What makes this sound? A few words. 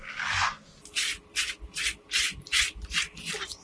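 dog brush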